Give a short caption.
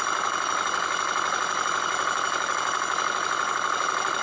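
Small Aibecy glass-cylinder hot-air Stirling engine running fast and steady, its flywheel and crank spinning at full speed on the heat of an alcohol-lamp flame.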